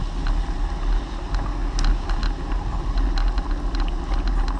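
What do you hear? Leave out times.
Wind buffeting the microphone of a bicycle-mounted camera as the bike rides along a tarmac path: a steady low rumble with tyre noise, and scattered sharp clicks and rattles from the bike.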